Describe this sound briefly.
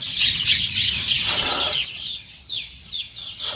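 Hand saw cutting across a dry palm trunk in rapid scraping strokes, in two long stretches with a short break between.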